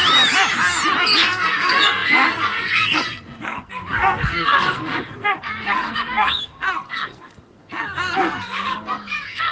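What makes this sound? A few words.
baboon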